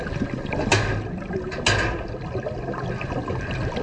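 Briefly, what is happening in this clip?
Underwater water noise: a steady rushing and gurgling of water around the camera.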